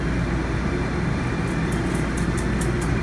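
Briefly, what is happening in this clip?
Steady low mechanical hum of kitchen ventilation equipment.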